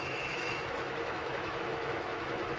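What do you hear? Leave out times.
Metal lathe running at about 630 RPM while a flange is turned with hand feed.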